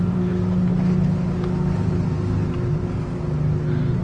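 A steady low engine drone, as of a motor idling close by, with a few faint pops.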